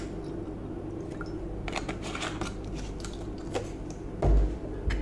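Small handling noises of a plastic bottle and a glass jar on a desk: scattered light clicks and taps, then a dull thump just before four and a half seconds in and a softer one about half a second later.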